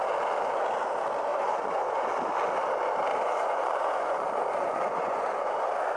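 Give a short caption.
Skateboard wheels rolling fast on street pavement.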